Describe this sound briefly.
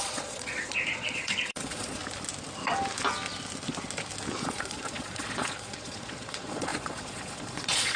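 Cooking sounds from an aluminium soup pot.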